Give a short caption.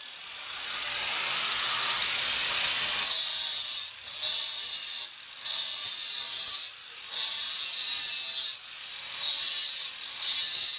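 Angle grinder grinding away the cement edge of a concrete countertop cutout so a drop-in ice chest will fit.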